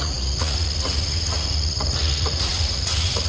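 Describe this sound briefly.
A steady, high-pitched insect chorus over a low rumble, with scattered small clicks from a macaque chewing mango close by.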